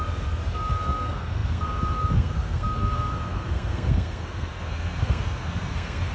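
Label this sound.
backup alarm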